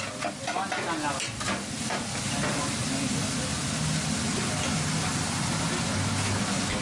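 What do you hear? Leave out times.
Minced meat sizzling on a wide steel griddle while a metal spatula stirs and scrapes it, with frequent sharp clicks and scrapes of metal on metal over the steady frying.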